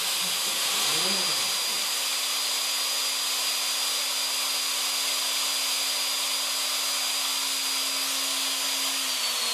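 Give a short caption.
Craftsman 2 hp wood router on a CNC machine running steadily with a whine as it cuts cedar.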